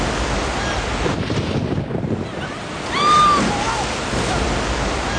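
Whitewater rapids of the Niagara River rushing loudly and steadily. A brief high cry cuts through about two and a half seconds in.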